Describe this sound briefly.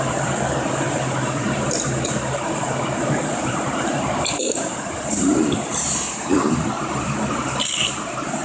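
A person drinking soda from a glass bottle: a few short gulping and handling sounds.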